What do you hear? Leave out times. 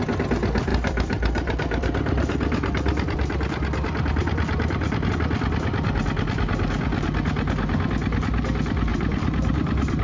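Single-cylinder Kubota ZT120 diesel engines of two-wheel walking tractors running, several at once, with a rapid, even knocking beat.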